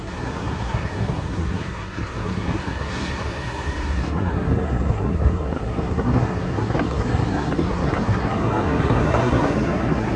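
A vehicle being driven along a road: a steady rushing drone of engine and road noise, getting louder about four and a half seconds in.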